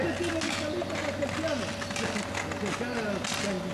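Indistinct voices calling out, with two sharp clicks, one under a second in and one near the end.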